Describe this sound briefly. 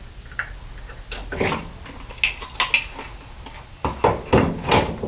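Irregular clicks, knocks and clunks of an AR-15 being handled in a bench vise as the upper receiver is taken off and the rifle turned upside down, along with a tool-chest drawer being worked. A handful of sharper knocks stand out from the lighter clicking.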